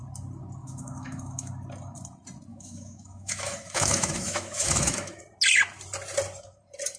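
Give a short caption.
Pet budgerigars feeding at a plastic seed dish in a wire cage.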